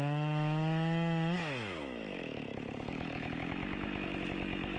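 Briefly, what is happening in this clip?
Two-stroke chainsaw cutting wood, its revs rising and falling as it works through the cuts.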